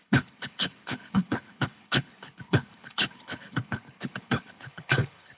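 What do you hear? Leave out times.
A person beatboxing into a handheld microphone cupped at the mouth.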